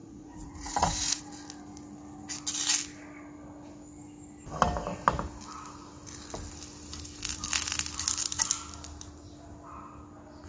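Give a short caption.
Pancake batter frying in a hot nonstick pan.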